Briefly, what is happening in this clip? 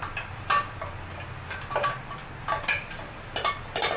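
A spoon knocking and scraping against a clay cooking pot as ground pearl millet is stirred into boiling water: a dozen or so irregular clicks and taps over a low steady hum.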